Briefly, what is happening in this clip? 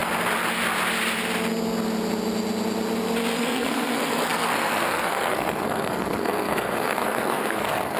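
Motors and propellers of an FPV model aircraft, picked up by its onboard camera, under a heavy rush of wind on the microphone.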